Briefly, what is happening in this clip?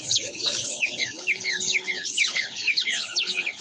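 Caged green leafbirds (cucak hijau) singing in full voice, a fast stream of varied chirps and short whistled glides, among other caged songbirds chirping.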